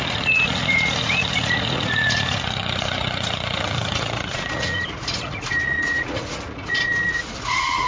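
Heavy truck engine running steadily, with a reversing alarm that beeps three times about a second apart in the second half.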